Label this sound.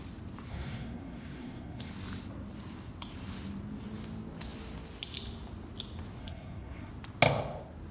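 paint roller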